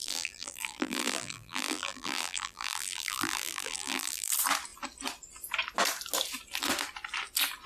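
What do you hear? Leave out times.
Eating spicy marinated raw crab (yangnyeom gejang): crab shell crunching and cracking, and wet chewing, in irregular bursts with pauses between.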